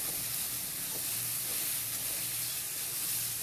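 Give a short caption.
Chopped ridge gourd frying in a metal kadai, sizzling steadily while a flat metal spatula stirs and scrapes through the pieces, with a few light taps of the spatula on the pan.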